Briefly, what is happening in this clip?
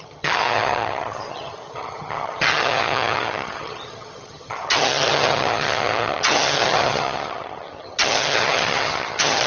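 Gunshots fired one at a time, about two dozen in all.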